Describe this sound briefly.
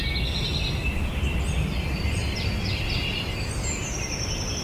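Several songbirds singing at once, a dense outdoor chorus of rapid trills and repeated high chirps, over a steady low background rumble.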